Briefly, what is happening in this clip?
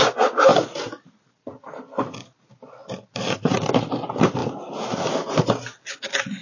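Cardboard shipping box and long inner cardboard boxes being unpacked by hand: flaps pulled open and cardboard scraping and rubbing in irregular bursts with short pauses, and a few sharp knocks.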